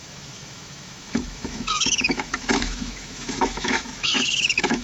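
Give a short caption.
Owlets scrambling and climbing in a wooden nest box, their talons scratching and clicking on the wood.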